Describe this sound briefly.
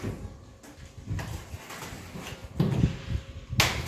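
A cutter scraping and slicing along the taped edge of a cardboard carton, with irregular knocks and thumps on the cardboard.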